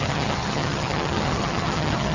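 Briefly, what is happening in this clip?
Two-tiered fountain with dog-sculpture water jets, its many arcing streams splashing into the basin in a steady, dense rush of falling water.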